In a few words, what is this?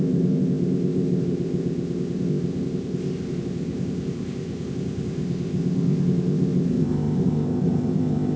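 gong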